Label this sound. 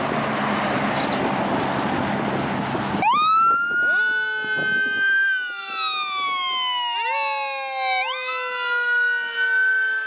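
siren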